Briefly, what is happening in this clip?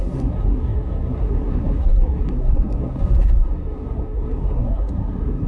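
Car interior noise while driving at a steady speed: a low rumble of engine and tyres on the road with a steady hum, broken by a few low thumps.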